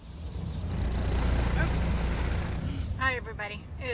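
Steady low rumble of road and engine noise inside a slowly moving car, building up over the first second; a woman starts talking near the end.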